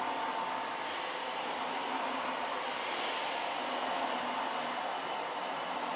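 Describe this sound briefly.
Industrial continuous mesh-belt fryer line running in a factory: a steady, even machine noise with a faint constant whine and hum under it.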